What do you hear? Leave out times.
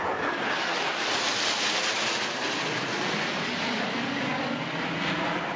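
Blue Angels F/A-18 Hornet jets flying past overhead, their engines making a loud, steady rush.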